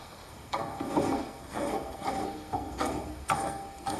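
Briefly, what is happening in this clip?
Greased steel clamp screw of an antique vegetable grater being turned by its wing handle into the clamp's threaded body, metal threads rasping in about eight short strokes as the handle is twisted turn by turn.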